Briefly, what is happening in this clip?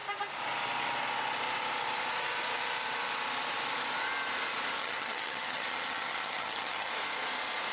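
Semi truck pulling a lit flatbed parade float past at close range, its engine running steadily under a constant roar of road noise.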